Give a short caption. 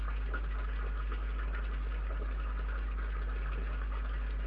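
Steady electrical hum and hiss from the camera's own audio pickup, with a couple of faint clicks.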